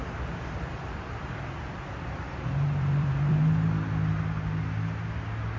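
An engine running steadily, its low hum swelling louder about two and a half seconds in and then holding.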